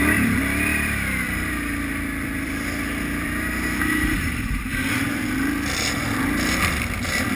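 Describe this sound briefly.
ATV engine revving up and down again and again as the quad is driven and slid around on snow, its pitch rising and falling with each throttle change.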